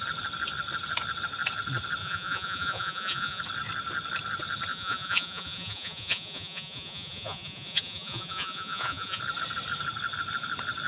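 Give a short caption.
Night insect chorus, a dense steady high-pitched buzzing of crickets.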